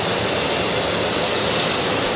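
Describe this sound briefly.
GE9X turbofan engine running steadily on a test stand: an even rushing noise with a thin, high, steady whine on top.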